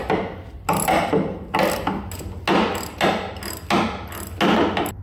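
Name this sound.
ratchet wrench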